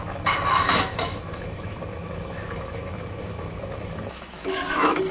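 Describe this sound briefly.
Watermelon juice and rice bubbling at a steady boil in a steel pan.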